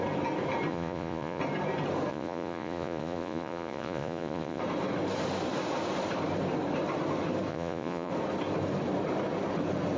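Steady, loud rumble and clatter of running industrial machinery in a large hall, with no separate press strokes standing out. A brief hiss comes about halfway through.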